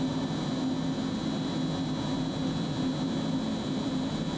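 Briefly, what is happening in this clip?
MultiCam 5000 Series CNC router running, its spindle and dust extraction giving a steady high whine over a constant low hum.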